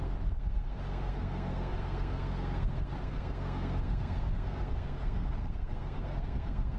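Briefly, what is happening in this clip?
A semi-truck's diesel engine idling steadily close by, with wind gusting across the microphone.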